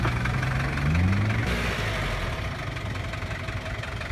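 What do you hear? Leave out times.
Off-road 4x4's engine running at low revs.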